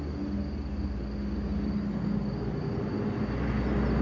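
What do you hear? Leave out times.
Crickets chirp steadily in a high, evenly pulsing tone.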